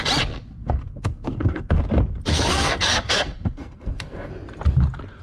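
Snap-on cordless drill/driver run twice in short bursts of under a second, about three seconds apart, working the bolts that hold an aftermarket rear fog lamp housing in the bumper so it can be shifted into a flush fit. Clicks and a knock from handling the tool and bumper come between.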